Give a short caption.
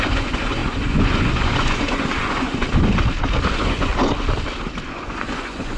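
Wind buffeting the action camera's microphone, mixed with a Specialized Kenevo SL e-mountain bike's tyres rolling over loose gravel and the bike clicking and rattling over the rough trail.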